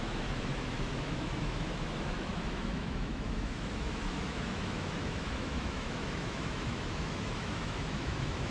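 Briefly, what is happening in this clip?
Waterfall: a steady, dense rush of heavily falling water.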